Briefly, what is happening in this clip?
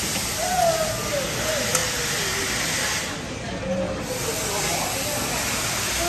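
Airport terminal ambience: indistinct, distant voices over a steady background hum, with no clear individual sound standing out.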